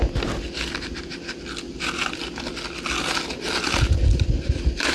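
Packet of dry onion soup mix crinkling and rustling in the hand as its powder is shaken out over a raw pork roast, with a few louder crinkles about five seconds in.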